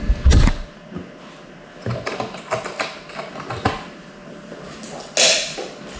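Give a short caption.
Handling noise on the drone's GoPro: taps, knocks and clicks as it is held and set down on a table.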